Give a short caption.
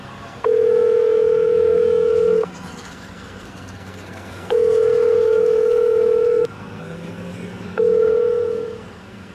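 Telephone ringback tone heard through a payphone handset while a call goes unanswered.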